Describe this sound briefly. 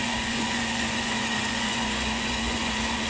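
Scale-model Caterpillar 5110B excavator running on its electric motors: an even mechanical whir over a steady hum.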